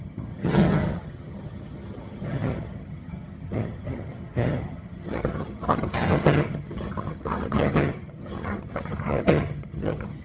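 A very large frying pan shaken and slid about on a gas burner grate to toss stir-frying zucchini, onion and dried shrimp: irregular scraping and clanking. It is loudest about half a second in and comes thick and fast from about halfway on.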